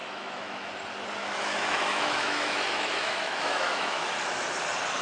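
Boeing 737-800's CFM56 jet engines on the landing rollout, a broad rushing jet noise that grows louder about one and a half seconds in and then holds.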